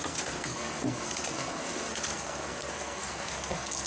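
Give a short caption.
Concrete pump truck's engine running steadily at a construction site, with scattered knocks and clanks over it.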